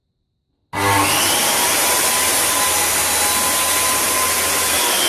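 Corded circular saw running and cutting a wooden bar to length. It starts abruptly about a second in as a loud, steady whine over cutting noise, and the whine drops slightly in pitch near the end.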